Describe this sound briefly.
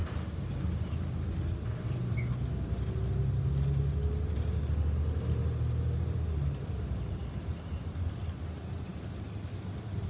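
City transit bus's engine and drivetrain running as the bus drives along, heard from inside the cabin at the front.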